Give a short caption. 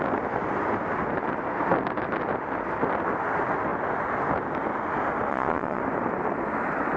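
Steady wind and road noise from a moving car, rushing over an outside-mounted camera microphone.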